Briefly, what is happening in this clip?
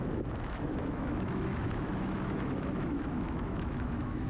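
Personal watercraft engine running steadily at speed over a constant rush of wind and water.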